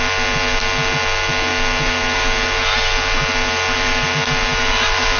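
Steady electrical hum and buzz on the audio feed, with faint background sounds and a couple of faint clicks, about a half and four seconds in.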